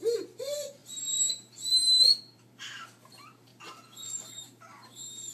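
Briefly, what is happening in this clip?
Doberman whining.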